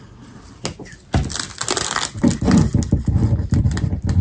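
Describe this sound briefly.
Plastic packaging of a diamond painting kit crinkling as it is handled.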